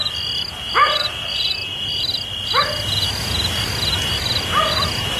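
Crickets chirping in an even rhythm, just under two chirps a second, over a steady high insect trill. Four short sounds that sweep up in pitch stand out over the chirping, the loudest about a second in.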